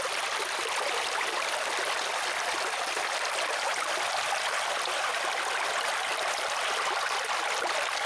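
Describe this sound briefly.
Shallow brook babbling over rocks.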